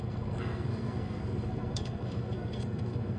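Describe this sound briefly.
A steady low mechanical hum, with scattered light clicks and metallic rattles of flexible metal conduit and its connector being handled.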